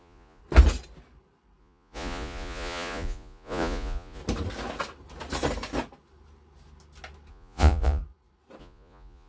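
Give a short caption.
Scrap items being handled on a wooden workbench: several knocks as things are set down, and rustling and rummaging in a cardboard box between them.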